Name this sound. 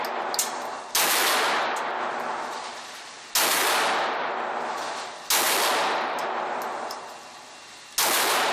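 pistol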